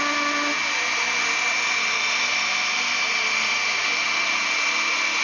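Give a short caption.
Hobby CNC router's spindle running with a steady whine of several high tones while milling a relief into wood.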